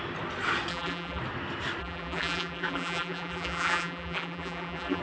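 Metalwork on a stainless steel railing: a low steady hiss with a few scattered sharp clicks and taps of metal.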